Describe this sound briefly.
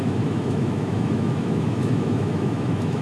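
ATR 72-500 twin-turboprop airliner in flight, heard inside the passenger cabin: its engines and propellers make a steady, unchanging drone, with a faint steady high whine over it.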